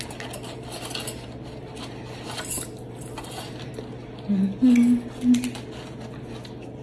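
Gloved fingers cracking and picking at crab leg shells, with faint clicks and crackles. About four and a half seconds in, a person hums three short notes.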